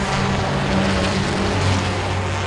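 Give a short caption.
Super Truck race engines running at speed on the oval, a steady drone that rises and falls only slightly as the trucks run nose to tail past and into the turn.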